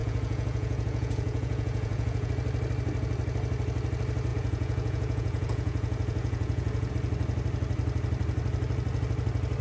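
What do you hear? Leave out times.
Suzuki Nex scooter's single-cylinder four-stroke engine idling steadily.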